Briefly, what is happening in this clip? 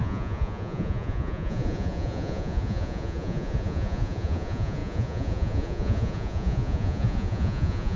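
Steady wind noise on the microphone of a camera on a moving bicycle, with road traffic going by alongside.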